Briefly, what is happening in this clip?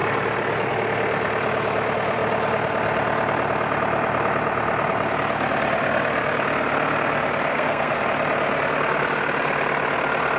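John Deere 6200 tractor's four-cylinder diesel engine idling steadily.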